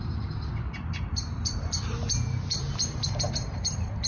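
Common blackbird giving a rapid series of short, sharp high calls, about four a second, growing stronger from about a second in: the chinking that blackbirds make when settling to roost at dusk.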